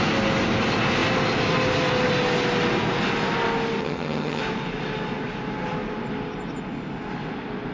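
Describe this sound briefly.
Boeing 777-200LR's GE90 turbofans on final approach, growing steadily louder as the jet comes close and passes, with a whining tone that slowly drops in pitch after the loudest point.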